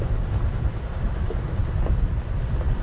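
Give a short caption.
Off-road 4x4 vehicle on the move: a steady low rumble of engine and running gear.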